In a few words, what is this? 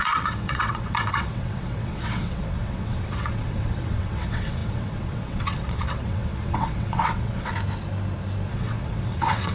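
food handling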